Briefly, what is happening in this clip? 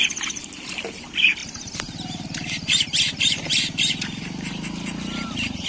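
Birds chirping and squawking.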